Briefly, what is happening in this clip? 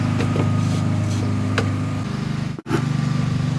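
A steady low motor or engine hum runs under a few light knocks as PVC pipe is handled.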